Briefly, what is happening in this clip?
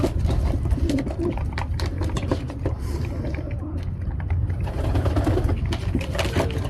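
Domestic pigeons cooing while they feed, with scattered light clicks of beaks pecking treat food from a plastic tub.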